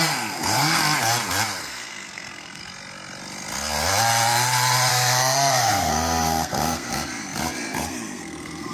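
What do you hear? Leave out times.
Chainsaw cutting into the base of a maple trunk, the engine pitch rising and sagging as the chain bites and clears.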